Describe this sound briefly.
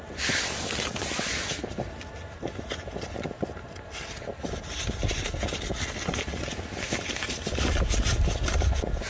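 Close rustling and scraping of a plastic food bag and a down jacket sleeve as snacks are handled.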